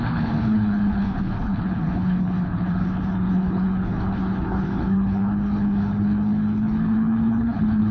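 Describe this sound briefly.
Hornet-class race car's four-cylinder engine running hard during a race. Its pitch falls and rises several times.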